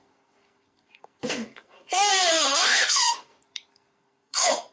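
Baby laughing and squealing in high-pitched bursts: a short one about one and a half seconds in, a longer, wavering one a little after, and one more brief squeal near the end.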